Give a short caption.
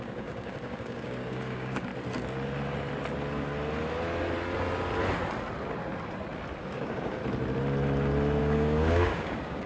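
Pit bike engine being ridden around a dirt track, revving up and easing off several times as it pulls out of turns.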